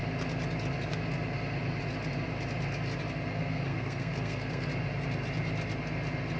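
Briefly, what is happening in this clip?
John Deere tractor engine running steadily, heard from inside the cab as an even, low drone that does not change in pitch or loudness.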